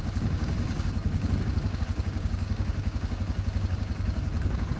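Quad bike (ATV) engine running steadily while being ridden over sand, with a rough rushing noise over it.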